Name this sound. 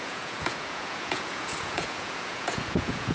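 digging stick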